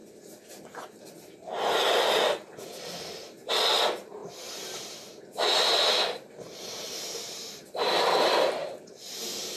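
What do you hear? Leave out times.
A person's breaths while blowing up a latex balloon by mouth.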